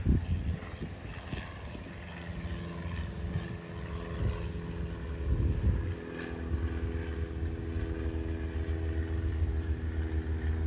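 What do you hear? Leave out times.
Jet airliner engines across an airfield: a steady low rumble.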